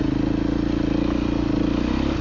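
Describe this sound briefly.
Dirt bike engine running at a fairly steady speed, with small rises and falls in pitch and some light clatter.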